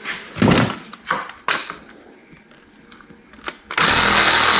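Cordless DeWalt reciprocating saw with a fine-tooth metal blade starts about three and a half seconds in, running steadily as it cuts through a plastic deer ear liner. A few scattered knocks and clicks come before it.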